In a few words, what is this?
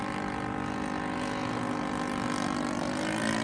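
model airplane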